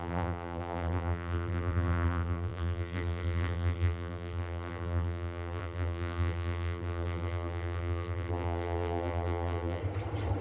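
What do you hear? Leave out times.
R160A subway train running at speed, heard from inside the car: a steady rumble and rattle of wheels on the rails.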